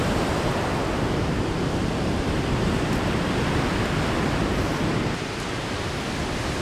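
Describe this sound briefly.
Waterfall pouring over a rock ledge, a steady bright hiss.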